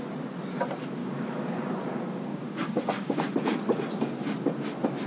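A steady low hum of honeybees around the opened hives. From about two and a half seconds in, quick irregular clicks and clacks come from the beekeeper's bee smoker as he works it in his hands.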